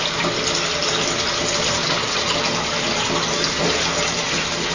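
Bathroom tap running steadily into the sink.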